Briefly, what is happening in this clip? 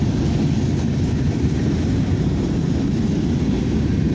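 Freight train of covered hopper cars rolling past close by: steel wheels on the rails making a steady, loud rolling noise that goes on without a break.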